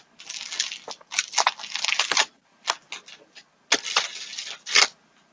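Irregular bursts of rustling and sharp crackles from burlap and fabric being handled and tucked into a wreath close to the microphone, with a short lull about two and a half seconds in.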